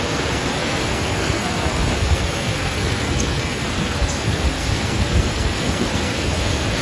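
Steady rush of the Minoo River's mountain stream running over rocks, with an uneven low rumble underneath.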